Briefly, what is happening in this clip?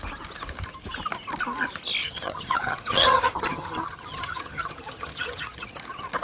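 A flock of hens clucking steadily while pecking feed from a plastic trough, with sharp taps scattered throughout.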